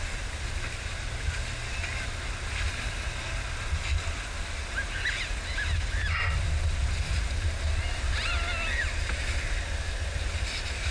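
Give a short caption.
Wind buffeting the microphone, a steady low rumble.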